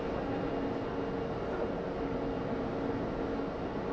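A 651 series limited express electric train standing at the platform, its onboard equipment giving a steady hum with a held mid-pitched tone and a lower one that comes and goes.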